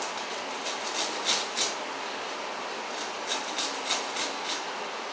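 Knife slicing sweet corn kernels off the cob, faint crisp scraping strokes in two quick runs, the second starting about three and a half seconds in.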